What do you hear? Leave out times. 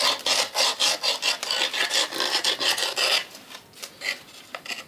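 A knife scraping dried clay from around the lid of a clay pot, in quick rasping strokes that come in bursts with short pauses between.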